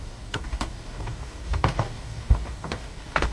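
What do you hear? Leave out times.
Scattered soft knocks and clicks at an uneven pace: footsteps and the handling of a hand-held camera as it moves through a yacht's wood-panelled cabin.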